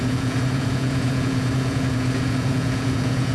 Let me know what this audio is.
Sound effects > Other mechanisms, engines, machines
This was a machine hum from my school's cafeteria
Machine, Quiet